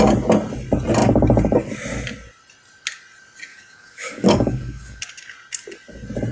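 Small plastic-and-metal clicks from a white plastic plug being fitted onto a lamp cord and a screwdriver tightening its terminal screw. There are a few separate clicks in the second half, after a low hum that stops about two and a half seconds in.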